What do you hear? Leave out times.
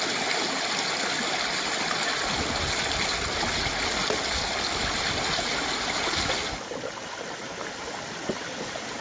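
Shallow stream running over rocks in a steady rush of water.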